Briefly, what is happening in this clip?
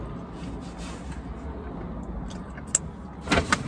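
Takeout food container and packaging being handled inside a car cabin.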